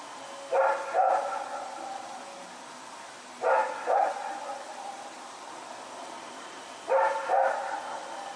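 A Belgian Malinois barking: three double barks about three seconds apart, each bark ringing on briefly afterwards.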